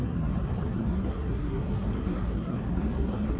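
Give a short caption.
Steady road and engine noise heard inside a car's cabin while cruising on a highway, a constant low rumble with a faint hum.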